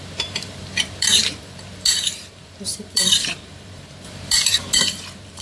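Metal spoon clinking and scraping against a ceramic bowl while stirring flour-coated squid pieces: about six sharp clinks spread over a few seconds.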